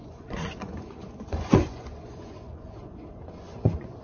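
A few brief knocks and thumps of things being handled on a table, the loudest a little under two seconds in. A cardboard cereal box is picked up near the end.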